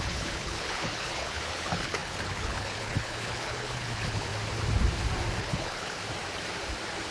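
Outdoor ambience of wind on the microphone: a steady rushing hiss with a couple of low buffets about two-thirds in. A faint low hum sits under it in the middle.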